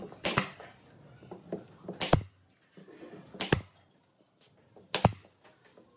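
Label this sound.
power tool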